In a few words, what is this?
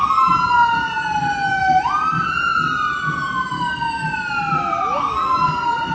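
siren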